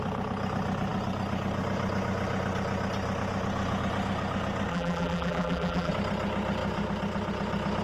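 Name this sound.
tractor engine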